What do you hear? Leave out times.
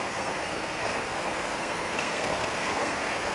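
Heavy rain falling steadily: an even hiss with a few faint ticks of drops.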